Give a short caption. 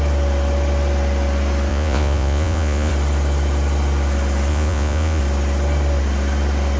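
John Deere compact tractor's engine running steadily while its backhoe digs, with a steady higher whine over the low engine hum.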